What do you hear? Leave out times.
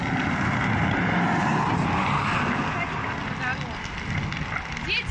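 A vehicle passing close by on the road.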